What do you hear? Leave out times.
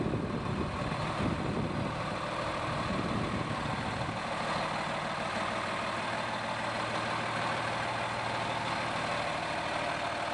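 Freightliner M2 hauler truck's diesel engine running steadily, its engine note shifting a few times.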